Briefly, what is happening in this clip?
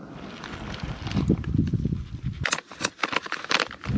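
Wind buffeting the microphone in gusts.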